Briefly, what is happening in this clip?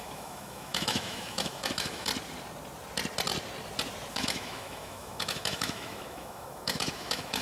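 Consumer fireworks going off.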